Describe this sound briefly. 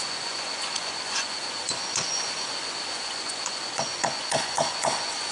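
Dry fallen leaves rustling underfoot while a wooden fence pole is handled.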